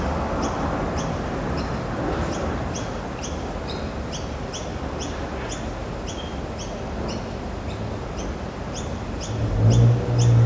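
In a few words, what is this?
chirping animal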